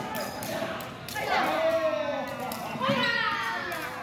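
Jianzi (feathered shuttlecock) kicked back and forth, with sharp taps off the players' feet echoing in a large hall, and people's voices calling out over them.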